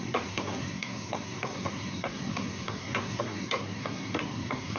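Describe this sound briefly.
Diced onion sizzling in melted butter in a frying pan, stirred with a wooden spatula that clicks and taps against the pan.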